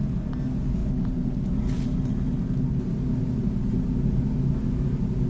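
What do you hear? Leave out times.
A steady low hum and rumble.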